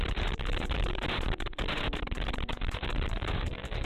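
FPV quadcopter in flight heard through its analog video link's audio: a loud, harsh rushing noise of motors and propellers mixed with radio static, broken by frequent brief crackling dropouts.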